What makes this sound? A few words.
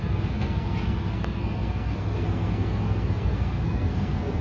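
metro train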